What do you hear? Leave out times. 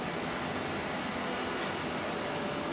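Plastic film blowing machine and in-line gravure printing machine running: a loud, steady mechanical whir with steady whining tones, some high and some midrange.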